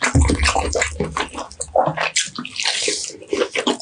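Close-miked eating: wet chewing, lip-smacking and the tearing of roast lamb and chicken meat pulled apart by hand, as many short sticky clicks. A low rumble runs for about a second and a half from about half a second in.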